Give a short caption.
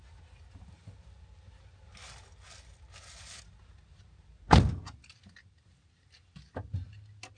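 Someone getting into a Toyota HiAce's driver seat: scattered clicks, knocks and key jangles.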